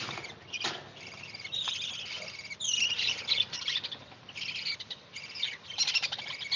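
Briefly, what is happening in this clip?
Budgerigars chattering.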